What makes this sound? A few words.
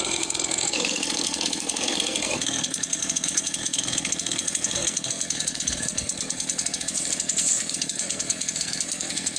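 chainsaw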